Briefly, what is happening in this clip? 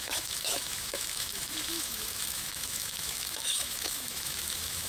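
A hamburger patty and vegetables sizzling in a frying pan on a Trangia camping stove, with the clicks and scrapes of a knife working in the pan.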